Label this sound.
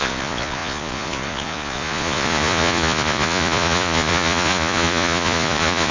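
floodwater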